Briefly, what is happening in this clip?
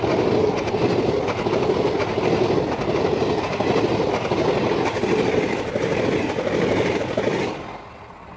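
Express passenger train passing close at speed.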